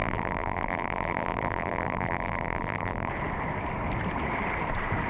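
Steady rush of sea water and wind buffeting on a helmet-mounted GoPro as a surfer paddles through small waves.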